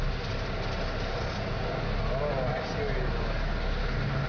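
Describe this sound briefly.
Heavy rotator wrecker's diesel engine droning steadily in the cab while pulling a coach bus in tow.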